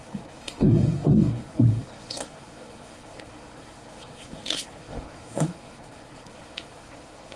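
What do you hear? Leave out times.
Jewellery pliers and copper wire being handled on a work surface.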